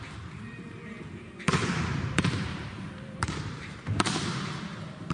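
Volleyballs being struck by hand and smacking the floor in a large sports hall: about six sharp smacks, irregularly spaced, each followed by a long echo.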